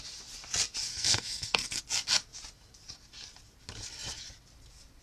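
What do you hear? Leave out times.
A sheet of collage paper being handled, bent and slid over a sketchbook page: paper rustling and crackling.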